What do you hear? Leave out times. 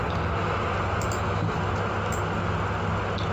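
A few faint, scattered computer mouse clicks over a steady low hum and hiss.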